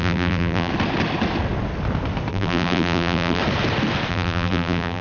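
Battle noise from war footage: a continuous low rumble shot through with rapid cracks of gunfire and explosions.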